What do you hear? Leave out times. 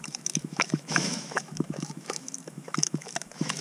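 Pig chewing and rooting at the microphone: irregular crunching and clicking, as if it were eating rock.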